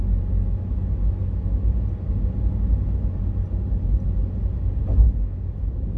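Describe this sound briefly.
Road noise inside a moving car's cabin: a steady low rumble from tyres and engine on a highway.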